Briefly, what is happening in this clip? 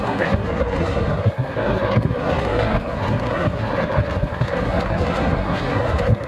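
Vehicle driving, heard from inside: steady engine and road noise with a constant drone, wind on the camcorder microphone and frequent small bumps and knocks.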